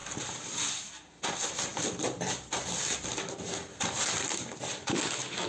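A large sheet of paper crinkling and rustling under two hands pressing it down hard onto a tray of shredded kadayıf pastry, in irregular crackles. The crackles stop briefly about a second in and are sharpest between about three and a half and five seconds in.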